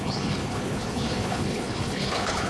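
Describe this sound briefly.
Onion-tomato gravy with yogurt sizzling softly in oil in a frying pan.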